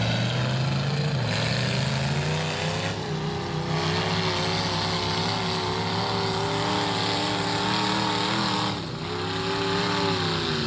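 Lifted mud truck's engine revving hard under load as it churns through a mud pit, its pitch wavering up and down, with a brief drop about eight and a half seconds in before it picks up again.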